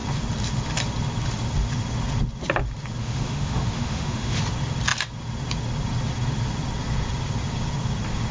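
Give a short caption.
Black duct tape being pulled off the roll and handled against cardboard.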